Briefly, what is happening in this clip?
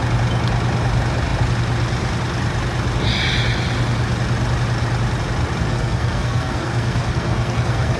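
Steady low engine rumble and hum, as of road vehicles idling at the closed level crossing.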